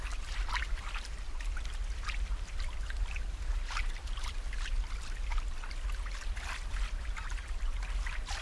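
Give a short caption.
Water trickling and splashing, with many small irregular drips and splashes, over a steady low hum.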